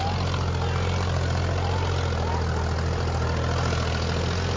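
Diesel engine of a Powertrac Euro farm tractor running steadily under load as it pulls a loaded trolley through deep paddy-field mud.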